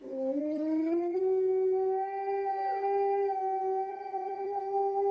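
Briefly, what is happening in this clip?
A husky-type dog howling.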